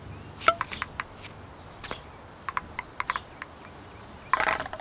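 Cutlery clinking against plates at a breakfast table: a string of light, irregular clicks, some with a short ring. Near the end comes a brief rustle.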